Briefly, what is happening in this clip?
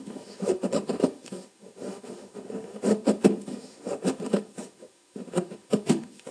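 Opinel No. 8 garden knife whittling a wooden stick: a run of short scraping cuts, one after another, as the steel blade shaves curls off the wood.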